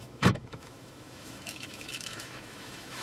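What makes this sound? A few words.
glovebox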